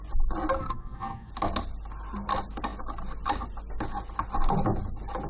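Irregular small clicks and taps of fingers working rubber loom bands onto the plastic pins of a loom.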